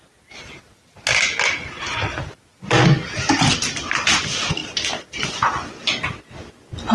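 Irregular rustling and soft knocks of bed linen being handled as a bed is made.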